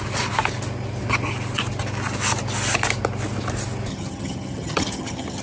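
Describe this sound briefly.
Hands handling a cardboard product box and its paper inserts: scattered taps, clicks and rustles.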